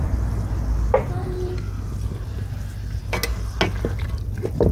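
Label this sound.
spatula stirring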